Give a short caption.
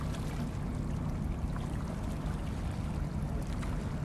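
Diesel engines of two harbour tugboats (4,400 PS and 4,000 PS) running steadily, a low, even drone.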